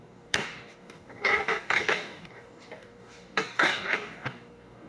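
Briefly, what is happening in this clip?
Hard knocks and clattering in about six irregular bursts, a steady faint hum underneath.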